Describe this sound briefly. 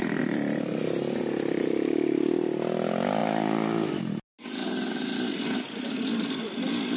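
Trail motorcycle engine revving, its pitch rising and falling again and again with the throttle.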